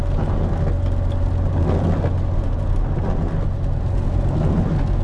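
Steady in-cabin noise of a car driving on a rain-wet road: a constant low drone of engine and tyres, with a hiss of tyres on wet tarmac.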